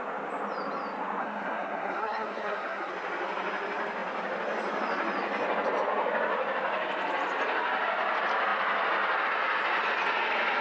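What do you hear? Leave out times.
Steam locomotive hauling a train of passenger coaches, approaching under power with a heavy exhaust plume.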